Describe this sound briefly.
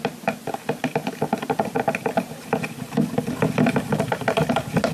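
Chopstick stirring a glue-and-water mix in a plastic tub.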